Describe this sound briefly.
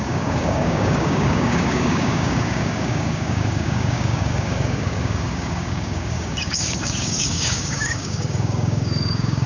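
Steady road-traffic noise.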